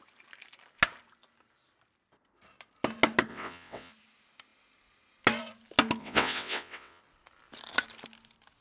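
Things being crushed under a car tyre: a single sharp crack about a second in, then several bouts of crackling, crunching clicks as aluminium drink cans are flattened.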